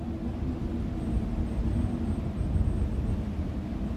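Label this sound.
rumble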